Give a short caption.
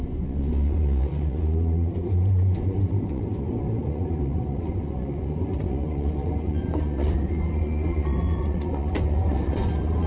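Hiroshima Electric Railway 1900-series tram (ex-Kyoto City tram) running along the line: a steady low rumble of wheels and running gear, with scattered clicks and knocks.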